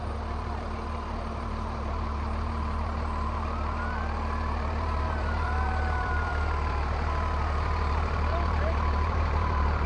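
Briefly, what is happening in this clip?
Fire engines rolling slowly past.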